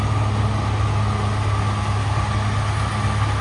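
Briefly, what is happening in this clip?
CAT D6R XL bulldozer's diesel engine running loud and steady while the dozer pushes dirt with its blade.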